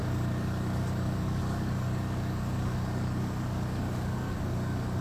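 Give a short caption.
ATV engine running steadily at trail-riding speed, a constant low drone that holds its pitch.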